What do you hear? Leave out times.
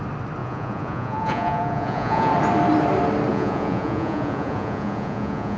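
MTR Island Line M-Train pulling into the station and slowing to a stop beside the platform, with steady running and rolling noise.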